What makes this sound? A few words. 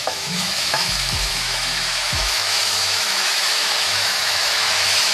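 frying food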